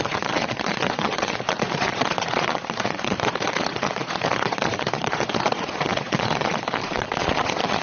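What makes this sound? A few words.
rain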